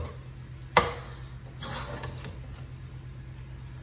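A spoon knocks twice against a stainless steel pot. The second knock, about a second in, is sharp and loud. A soft scraping follows as ground meat and sloppy joe sauce are stirred in the pot.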